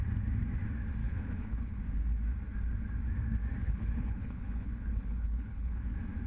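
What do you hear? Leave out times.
Motorcycle riding along a city street.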